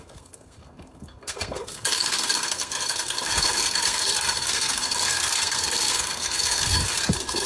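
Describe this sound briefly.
Manual chain hoist worked by its hand chain, lowering the hung engine.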